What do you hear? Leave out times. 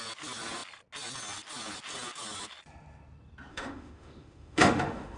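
Angle grinder with a coarse 36-grit disc grinding out the welds that hold a 1/8-inch steel plate to the chassis.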